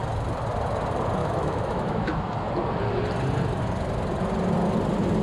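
Steady rush of Interstate 75 car traffic, with a single sharp click a little over two seconds in.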